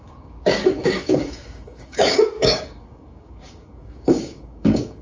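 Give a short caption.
A person coughing.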